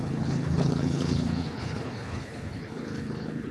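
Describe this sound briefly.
A passing vehicle.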